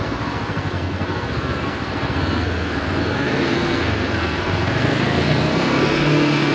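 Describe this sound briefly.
Honda CB400X motorcycle's parallel-twin engine running under way.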